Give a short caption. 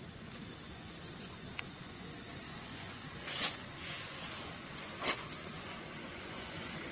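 Insects trilling in one steady high-pitched note.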